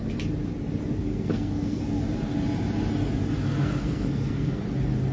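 Steady low hum and rumble with a few faint clicks.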